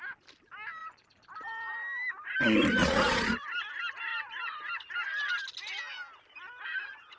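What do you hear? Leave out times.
A flock of waterbirds calling, many overlapping calls at once.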